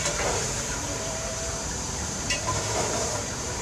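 Mutton frying on high flame in a steel pot, a steady sizzle, while a steel ladle stirs it: a few scraping clicks near the start and a sharp clink of the ladle against the pot about two and a half seconds in.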